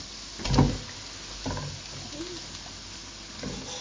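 A few dull thumps and knocks as mashed potato is scraped and tapped off a silicone spatula from a bowl into a pot, the loudest about a second in and a sharp click near the end, over a faint steady sizzle of shallots in butter.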